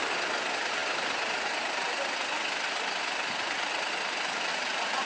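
Mercedes-Benz Sprinter 516 CDI minibus's four-cylinder diesel engine idling steadily.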